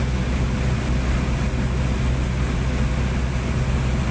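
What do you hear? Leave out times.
Steady, loud drone of a light aircraft in flight, engine and rotor or propeller noise heard from inside the cabin, unchanging throughout.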